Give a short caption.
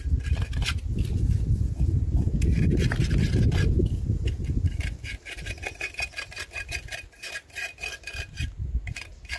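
Repeated hand scraping and rubbing on the rusted metal parts of a submersible well pump, in several runs of quick strokes with short pauses between them.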